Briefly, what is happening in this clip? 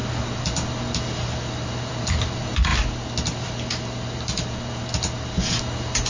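Scattered clicks and taps of a computer keyboard and mouse while a command is copied and pasted into a terminal.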